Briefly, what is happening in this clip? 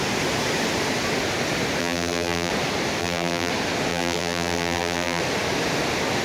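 The Rhine Falls, a wide river waterfall, rushing steadily: a constant, even wash of falling and churning white water.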